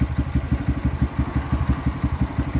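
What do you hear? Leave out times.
2015 Honda Grom's 125 cc air-cooled single-cylinder engine idling through an aftermarket exhaust: a steady, even run of exhaust pulses that holds its speed throughout.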